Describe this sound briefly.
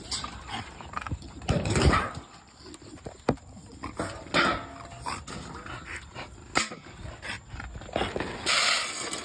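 American Bully dogs barking in short bursts in their kennels at feeding time.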